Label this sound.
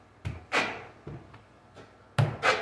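drywall knife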